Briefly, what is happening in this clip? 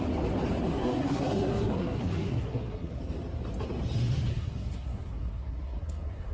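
Freight train autorack cars rolling past on steel wheels.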